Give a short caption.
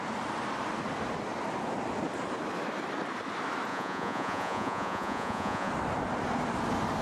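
Jet aircraft engine noise.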